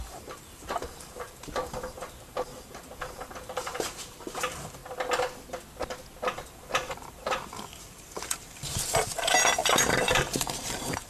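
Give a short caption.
Hand tools clinking and tapping on metal in a car's engine bay while the engine support bracket is unbolted.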